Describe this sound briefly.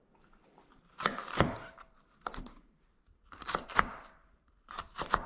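A chef's knife chopping celery on a wooden cutting board.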